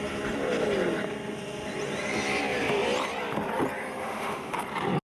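Traxxas Slash 4x4 RC truck running on pavement, its on-board audio speaker playing a simulated engine that revs up and down several times. The sound cuts off suddenly near the end.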